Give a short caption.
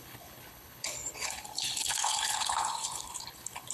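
Hot kehwa tea being poured from a steel saucepan through a metal tea strainer into cups.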